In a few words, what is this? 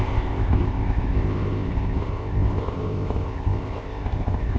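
motorcycle engine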